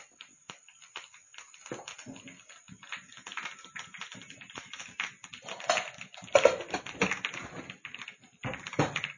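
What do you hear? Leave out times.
Mustard and fenugreek seeds popping and crackling in hot ghee in a small steel tadka pan.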